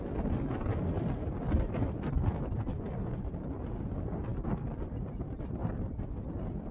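Military-style Jeep driving along a road: a steady mix of low engine and road noise with frequent small irregular knocks and rattles from the open vehicle.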